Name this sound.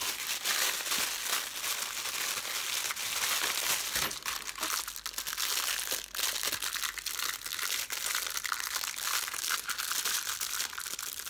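plastic bag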